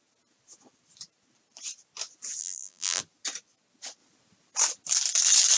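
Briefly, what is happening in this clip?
Trading cards being handled and a foil card-pack wrapper torn open and crinkled.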